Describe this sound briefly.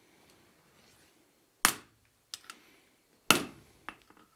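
Hand hammer tapping hot steel on an anvil: light straightening blows, each with a short metallic ring. The blows come in scattered groups.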